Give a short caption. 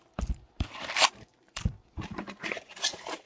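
Wrapped trading-card packs crinkling and rustling as they are lifted out of a cardboard hobby box and stacked, with irregular crackles and a few soft knocks as piles are set down.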